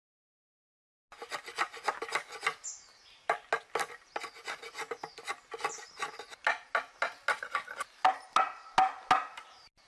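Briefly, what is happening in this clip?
Hatchet striking peeled wooden poles.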